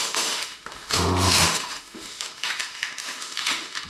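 Gift wrapping paper being crinkled and torn open off a small box, in irregular rustles and rips, with a brief low hum about a second in.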